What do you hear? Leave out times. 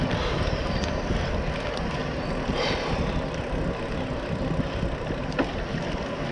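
Bicycle rolling along a trail.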